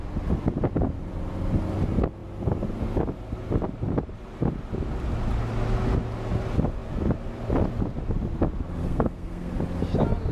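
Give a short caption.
1972 Alfa Romeo Spider 1600's twin-cam four-cylinder engine pulling along the road, its revs climbing and falling back several times through the gears. Wind buffets the microphone in the open car.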